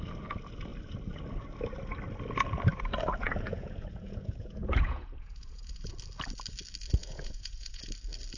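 Water heard through a diving camera: a steady underwater hiss with scattered clicks, then, about halfway, a whoosh as the camera breaks the surface and water sloshes and splashes around it.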